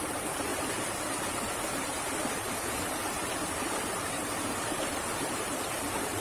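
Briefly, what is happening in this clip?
Small, muddy stream rushing steadily over rocks: a continuous, even sound of running water.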